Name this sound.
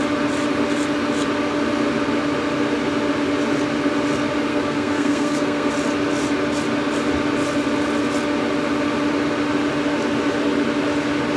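motor hum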